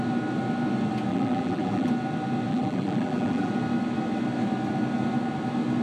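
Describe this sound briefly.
Rolls-Royce RB211-524H turbofans of a Boeing 747-400, heard inside the cabin over the wing, spooling up to takeoff power.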